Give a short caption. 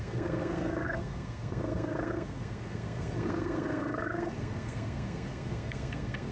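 Cat meowing.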